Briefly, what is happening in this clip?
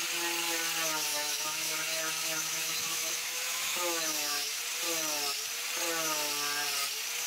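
Ryobi angle grinder with a Kutzall carving disc running and power-carving wood, its high whine wavering as the disc is pressed in and eased off. A tune with sliding and held notes plays along with it.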